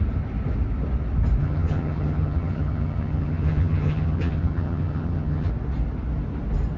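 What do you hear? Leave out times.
Narrow-gauge forest railway train running, heard from an open-sided passenger car: a steady low rumble with irregular clicks and clacks from the wheels on the track.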